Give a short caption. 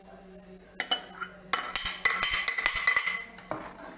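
Metal kitchen utensils clinking and knocking against a cooking pot as tomatoes are added: a few separate clinks.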